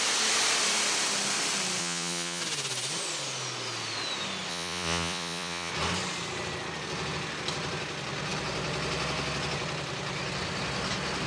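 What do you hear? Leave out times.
Modified turbo pulling tractor in Ford 9000 sheet metal making a full-throttle pull.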